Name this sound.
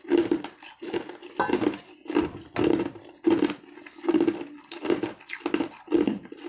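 chewing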